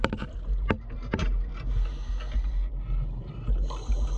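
Underwater camera sound: sharp knocks and taps against the housing, several in the first second and a half, as the speared fish and spear gun are handled close to the camera, over a low steady rumble. A hiss of rising scuba bubbles comes about two seconds in and again near the end.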